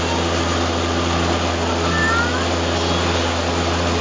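Boat engine running at a steady, unchanging drone under a hiss of wind and water. A faint high gliding call rises and falls about halfway through.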